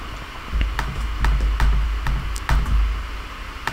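Computer mouse clicking: several quiet, sharp clicks at uneven intervals over a faint low hum.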